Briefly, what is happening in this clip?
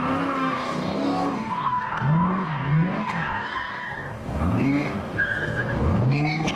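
A car sliding sideways in a drift.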